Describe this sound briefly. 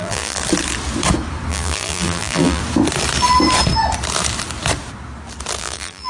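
Slime being pressed, poked and squeezed by hand, with dense runs of quick crackles, clicks and squelches.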